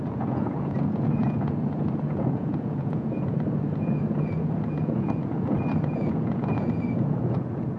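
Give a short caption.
Open game-drive vehicle driving over a rough dirt track.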